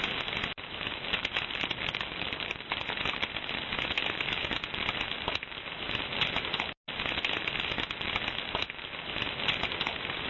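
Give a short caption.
Wood fire crackling steadily as ears of corn roast directly on the embers, broken by two brief silent gaps.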